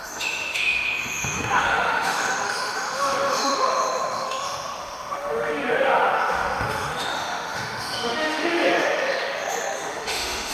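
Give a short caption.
Indoor football players shouting to each other, their voices echoing in a large sports hall, with the ball thudding off feet and the hard floor.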